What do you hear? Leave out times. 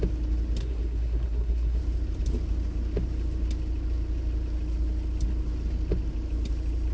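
Steady low rumble of a car driving slowly through a flooded road, heard from inside the cabin, with faint regular ticks.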